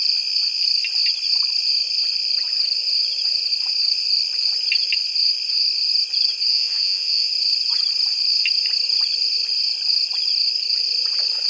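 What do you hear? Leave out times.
Night chorus: insects keep up a steady, fast-pulsing high trill, while frogs call with short chirps and clicks scattered throughout.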